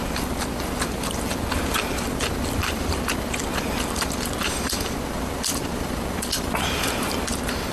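A person chewing a mouthful of gimbap close to the microphone: scattered wet mouth clicks and smacks, the sharpest a little past the middle, over a low steady hum.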